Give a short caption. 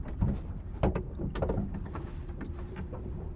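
Steady low rumble of wind and water around a small fishing boat.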